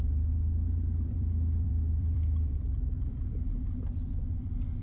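Straight-piped 1994 Chevy S10 pickup's exhaust, heard from inside the cab while driving: a loud, steady low drone whose deepest note drops away a little under three seconds in.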